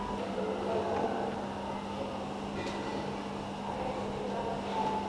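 Steady low background hum with a constant low tone, like a room's machine hum, and a faint tick about two and a half seconds in.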